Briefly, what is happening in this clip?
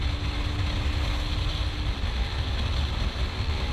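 KTM Duke 390 motorcycle on the move: steady, heavy wind noise on the camera microphone with the engine running underneath.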